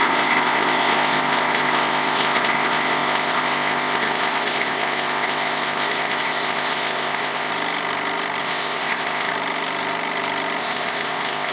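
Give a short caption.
Film projector: a few clicks.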